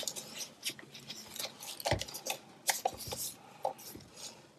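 Brown packing tape being handled and stuck over a small cardboard piece: scattered rustles, crinkles and light taps, the strongest a little past the middle.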